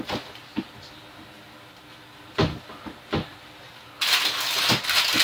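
A few sharp knocks and clicks of things being handled, then, about four seconds in, a loud, rough, crackly noise that keeps going.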